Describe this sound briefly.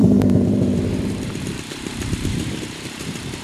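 A 35 cc Moki M210 engine on a giant-scale P-51 Mustang model, running loud and steady at high revs.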